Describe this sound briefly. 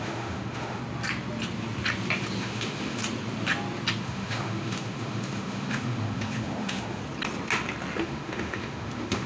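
A person chewing crispy fried tempe with rice: quiet, scattered crunches and mouth clicks.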